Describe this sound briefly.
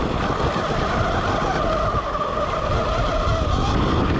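Sur-Ron electric dirt bike being ridden: a thin, steady motor whine under loud rushing noise.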